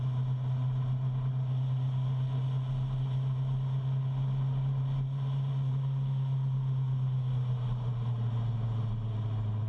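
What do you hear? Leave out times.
Suzuki Bandit 650's inline-four engine running under way on the open road.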